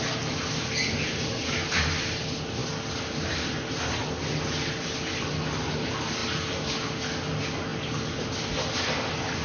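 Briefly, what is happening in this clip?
A steady rushing hiss with a faint steady hum under it, and now and then soft rubbing as a towel is worked over a wet, curly-coated dog.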